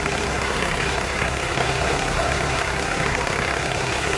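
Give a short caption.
Kubota L4240 tractor's four-cylinder diesel engine idling steadily.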